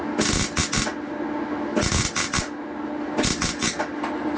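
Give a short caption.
MIG welder laying short stitch welds on steel.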